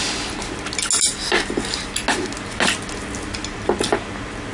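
Wooden chopsticks clicking against a serving tray and each other as noodles are picked up: about seven sharp, separate clicks, the loudest about one and a half seconds in.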